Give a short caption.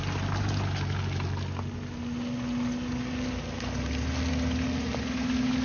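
Off-road 4x4 engine running hard under load in a mud bog, with a rough hiss and wash of mud and water.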